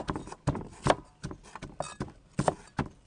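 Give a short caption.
Cleaver cutting shallots on a wooden chopping board.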